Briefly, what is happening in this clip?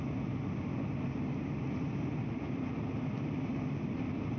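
Steady low rumble of city rooftop background noise.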